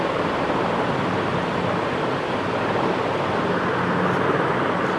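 Steady rushing background noise with a faint low hum underneath; no bird calls stand out.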